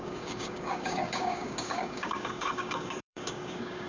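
Metal spatula scraping and tapping against a frying pan while stirring scrambled egg, making irregular clicks and scrapes over a faint steady hum. The sound cuts out for a moment about three seconds in.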